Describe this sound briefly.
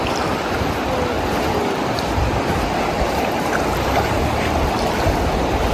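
Steady rush of a flowing river with small waves lapping at a sandy shore.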